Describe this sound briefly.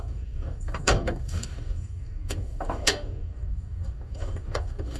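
Hands and a tool working the wires and connectors inside an air-conditioner condenser's control box: scattered clicks, taps and small rattles.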